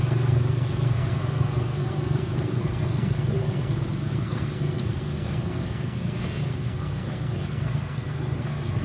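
Steady low engine hum, like a motor vehicle running nearby, with a few faint short high-pitched ticks over it.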